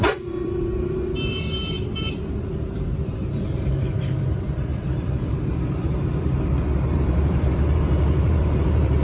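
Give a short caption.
Engine and road drone inside the cab of a moving bus, a steady low rumble.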